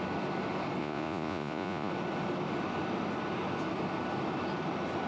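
Steady cabin noise of a Boeing 737-800 in flight, heard from a window seat: a constant rush of airflow and CFM56 engine noise, with a faint steady high whine.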